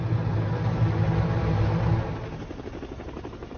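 Helicopter rotor and engine noise: a low rumble with a fast, even chop, swelling over the first couple of seconds and then easing off.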